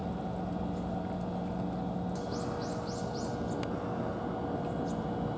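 Cats eating from bowls, with faint, scattered smacking and licking clicks. About two seconds in, a bird gives a quick run of about five short falling chirps.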